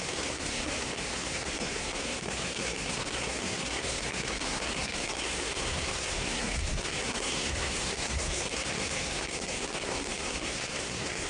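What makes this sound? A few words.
rain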